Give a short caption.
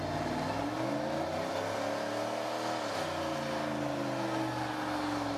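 Car engine revving hard during a burnout, its pitch rising and falling over and over as the rear tyres spin in place.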